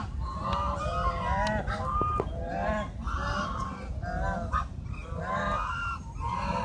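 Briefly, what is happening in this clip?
A flock of domestic geese honking, many overlapping calls with no pause.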